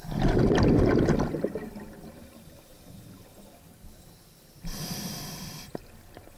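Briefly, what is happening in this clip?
Scuba diver breathing through a regulator underwater.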